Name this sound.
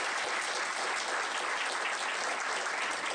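applause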